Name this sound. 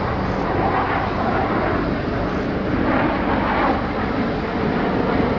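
jet engine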